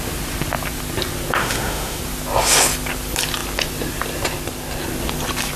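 Close-miked eating sounds: wet chewing clicks and mouth noises from a mouthful of chicken biryani eaten by hand, with a louder bite about two and a half seconds in.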